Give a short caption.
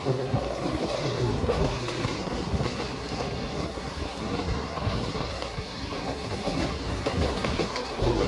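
Indian Railways passenger train running through a curve.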